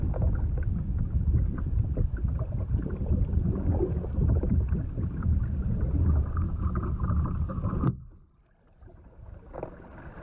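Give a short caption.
Water splashing and rushing against a plastic sit-on-top kayak's hull and paddle as it is paddled upstream against a strong spring current, with a low rumble throughout.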